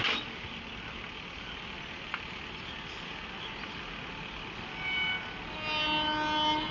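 Electric locomotive horn sounding twice: a short blast about four and a half seconds in, then a longer, louder blast whose pitch sags as it ends. A sharp knock comes just after the start, over steady background noise.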